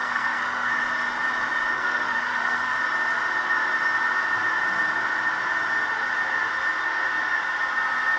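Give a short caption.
Gauge 1 model train, a Fine Models SBB BDe 4/4 motor coach with light-steel coaches, running steadily along the track. It makes a continuous, even rolling and running noise of wheels on rails and motor.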